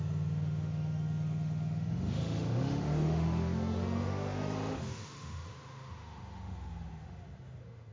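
Turbocharged Chevelle's engine running on a chassis dyno, driving through a rebuilt 4L80E automatic: it holds steady revs, then about two seconds in goes into a full pull with the pitch rising for about three seconds, cuts off sharply, and winds down as the rollers coast.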